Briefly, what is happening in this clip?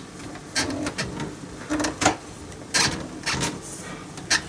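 Small screwdriver unscrewing screws from the plastic housing of an Epson EcoTank printer: scattered clicks, ticks and scrapes of the driver and screws against plastic, coming irregularly with a few louder clusters.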